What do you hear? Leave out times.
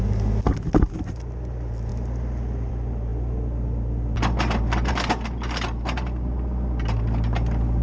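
Caterpillar 304CR mini excavator's diesel engine running steadily, its note stepping up and down several times as the arm works, while dry branches and logs dragged in on the rope crackle and snap.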